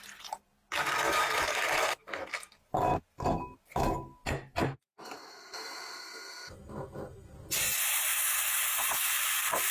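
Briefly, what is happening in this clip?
A run of close-up kitchen sounds: clicks and knocks of utensils on bowls and pans.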